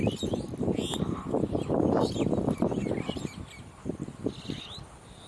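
Small birds chirping in short gliding calls, over a dense run of low knocks and indistinct voices that dies down after about three seconds.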